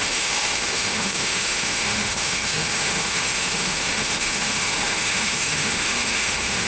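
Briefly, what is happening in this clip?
Welding arc crackling steadily as a bead is run on a steel socket clamped in a vise.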